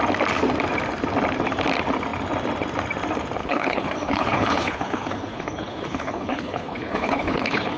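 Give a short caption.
Busy city street ambience: steady traffic noise with motorbikes and rickshaws, background voices of passers-by, and several sharp knocks scattered through it.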